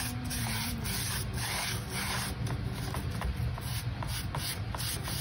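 Foam brush spreading a coat of sealer over a glued-down paper book page: faint, repeated rubbing strokes with a few small clicks.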